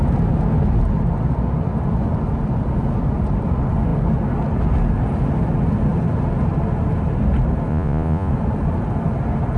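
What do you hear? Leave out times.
Steady driving noise of a car on a wet road in rain, low road and engine noise.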